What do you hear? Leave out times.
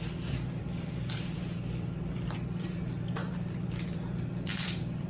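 Cooked snow crab leg shells being cracked and pulled apart by hand.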